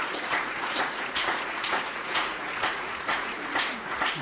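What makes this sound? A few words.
applause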